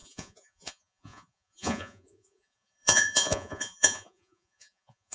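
Metal spoon knocking and scraping against a plastic tub while lifting out watermelon chunks, then a quick run of sharp, ringing clinks of the spoon against a glass about three seconds in.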